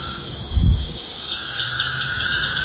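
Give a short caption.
Crickets chirping in quick, even pulses alongside a steady insect drone.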